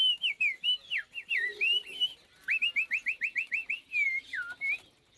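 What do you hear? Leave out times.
Caged songbird singing: after a few quiet chirps it breaks into loud, fast whistled phrases of notes sweeping up and down.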